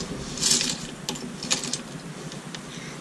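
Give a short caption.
Plastic Lego pieces clicking and rattling as they are handled and pressed onto a small model.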